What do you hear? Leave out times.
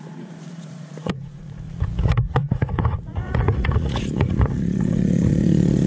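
A motor vehicle's engine, likely a motorcycle, running steadily.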